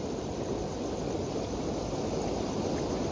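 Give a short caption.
Steady low roar of a flooded river rushing over rocks.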